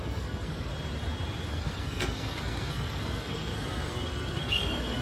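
Steady low rumble of street traffic, with faint thin high tones and a single sharp click about two seconds in.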